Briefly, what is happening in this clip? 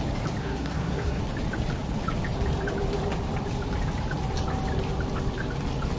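Steady rain falling on rainforest foliage, with many close drops striking leaves one by one over the even hiss of the downpour.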